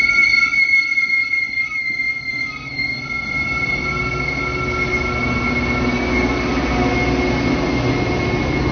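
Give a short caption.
Metra commuter train approaching and passing: a bell ringing steadily and several short blasts of the cab car's horn.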